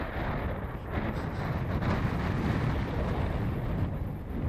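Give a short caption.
Wind buffeting the microphone.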